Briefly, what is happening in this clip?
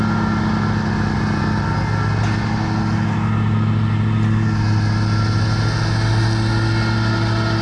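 Riding lawn mower's engine running steadily, its pitch holding with only small shifts.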